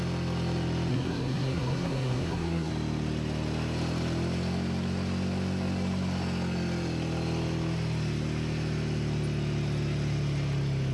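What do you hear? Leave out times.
Polaris Sportsman 550 EFI ATV's single-cylinder engine running under load while riding a muddy trail in two-wheel drive, its revs rising and falling several times.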